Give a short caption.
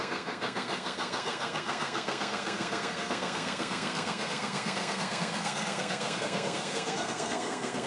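FS Class 625 steam locomotive (a two-cylinder 2-6-0) working under steam with a steady, rhythmic chuff of exhaust beats. It grows steadily louder as the engine draws near and passes close by.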